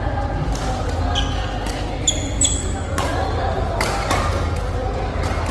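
Badminton rally: sharp racket hits on the shuttlecock every second or so, with two brief squeaks of shoes on the court floor near the middle, over a steady low hum and voices in a large hall.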